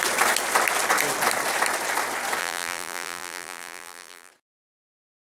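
Audience applauding, a few loud nearby claps standing out from the rest. The applause fades away and stops about four and a half seconds in.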